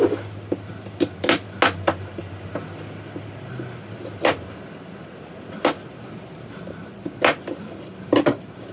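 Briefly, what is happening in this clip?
Kitchen knife cutting apples on a cutting board.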